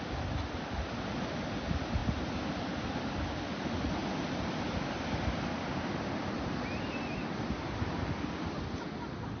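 Ocean surf breaking and washing over a rocky shoreline, a loud, steady rush of waves.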